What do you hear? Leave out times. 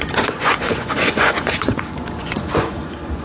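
Handling noise as a pistol is lifted out of a foam-lined hard case.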